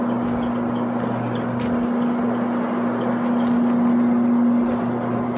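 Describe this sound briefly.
Rotary carpet-cleaning machine running steadily, its electric motor giving a constant low hum while the spinning pad scrubs across the carpet pile.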